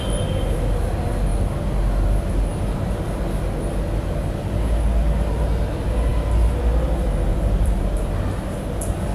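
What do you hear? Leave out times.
A steady low rumble of background noise, swelling a little now and then, with a few faint scratches and taps of chalk on a blackboard as a drawing is made.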